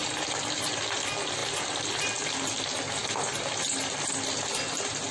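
A sama (barnyard millet) flour poori deep-frying in hot oil: a steady sizzle with scattered small crackles.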